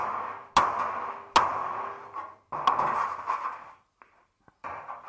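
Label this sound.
metal impact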